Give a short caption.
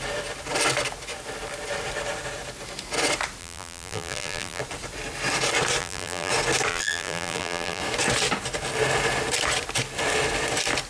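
Hot glue gun being run along a foam board seam: irregular small clicks and scratches from the trigger feed and the nozzle dragging on the board.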